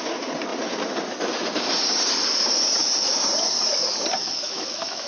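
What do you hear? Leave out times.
Gauge 3 model train running on the garden railway track, its wheels clattering and clicking over the rails.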